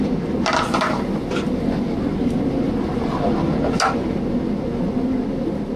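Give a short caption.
Steady rumbling noise of a commercial kitchen line, with gas range burners and the exhaust hood running. A handful of sharp metal clinks are spread through it as sauté pans are moved and handled on the range.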